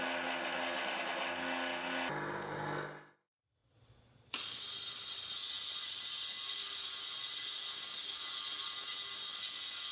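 A rotary polishing tool spins a buffing wheel with a steady hum, then winds down and stops about two seconds in. After a short silence, an ultrasonic cleaner switches on abruptly with a loud, steady, high-pitched hiss.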